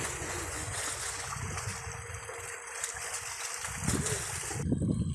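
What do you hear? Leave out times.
Lake water sloshing and splashing in the broken cavity of a collapsed concrete pier.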